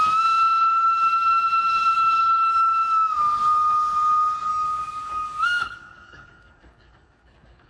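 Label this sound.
steam locomotive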